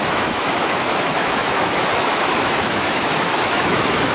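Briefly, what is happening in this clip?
Steady rush of flowing water: an even, unbroken hiss.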